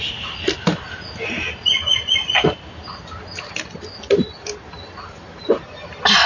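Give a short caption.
A person drinking cold lemon juice from a plastic bottle.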